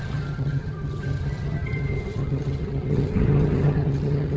Xizhi District, New Taipei City - Train compartment
Train compartment, Outside the car is under thunderstorm